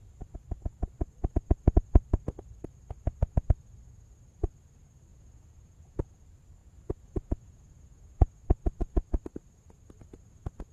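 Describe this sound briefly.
A series of low drumming thumps.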